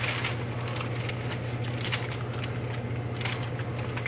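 Hands being rubbed together and wiped with a wet towelette: faint soft wet rubbing with scattered small clicks, over a low steady hum.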